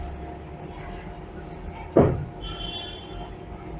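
Hydraulic elevator car travelling, with a steady hum and rumble. About two seconds in there is a sudden loud clunk, followed by a brief high squeal.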